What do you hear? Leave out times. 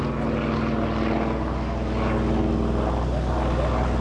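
Piston engine and propeller of an aerobatic plane running at steady power, a continuous drone whose pitch wavers slightly.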